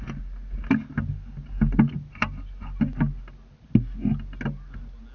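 Handling noise from a camera mounted on a saxophone as the instrument is moved around: a dozen or so irregular sharp knocks and bumps over a low rumble, fading away near the end.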